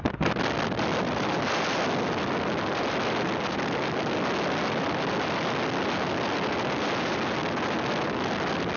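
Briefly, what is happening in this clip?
Wind buffeting the microphone of a camera in a moving car, over the engine and road noise of cars driving alongside.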